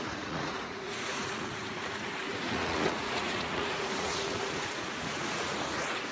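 Lake waves washing and lapping against a rocky shore, with wind buffeting the microphone. A faint steady hum runs underneath for a few seconds from about half a second in.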